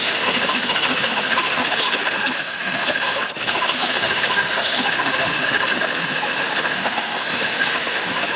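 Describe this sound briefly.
A hand-held turning tool cutting into a wooden blank spinning on a lathe: a continuous scraping, shaving hiss over the lathe's steady hum, broken by a few brief dips.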